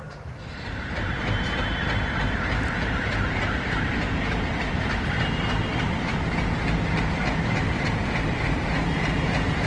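PeruRail Andean Explorer train running on the rails, a steady rumble that swells about a second in, with a regular clicking of the wheels over the rail joints.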